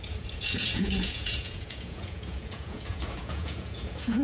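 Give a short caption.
A puppy moving about on a leather couch, claws scrabbling.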